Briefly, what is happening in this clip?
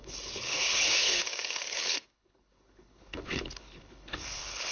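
Electric drill-driver running in the new bolts on a water pump's housing flange.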